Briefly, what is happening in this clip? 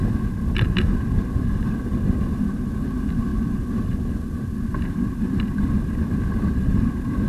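A ride on a bicycle heard through a camera mounted on the bike: a steady low rumble of tyres on pavement and frame vibration, with occasional sharp clicks and rattles as the bike goes over bumps.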